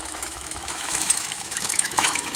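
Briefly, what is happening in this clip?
Mountain bikes riding past on a dirt forest trail: tyres on the ground and drivetrains rattling and ticking.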